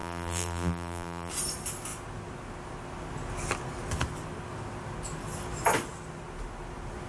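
Tarot cards and their box being handled: a handful of short sharp taps, clicks and rustles as cards are set down and moved, over a steady background hum.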